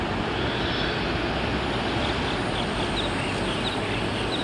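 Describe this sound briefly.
Steady roar of airport ambience: jet engines of taxiing airliners heard at a distance.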